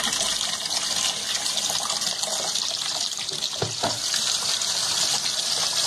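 Water pouring from the soap dispenser inlet of a Colormaq Pioneer washer onto its agitator as the tub fills for the first time, a steady splashing flow. About three and a half seconds in come two brief knocks as the plastic soap dispenser drawer is pulled open.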